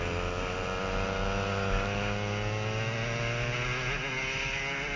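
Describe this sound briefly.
Racing kart engine heard from on board, revving up along the straights and dropping in pitch for the corners, several times over, with a steady rushing hiss beneath it.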